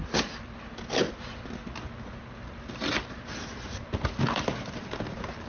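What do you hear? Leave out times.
A cardboard shipping box being opened by hand: packing tape torn and the flaps and packaging handled, in a string of irregular sharp rips, rustles and knocks.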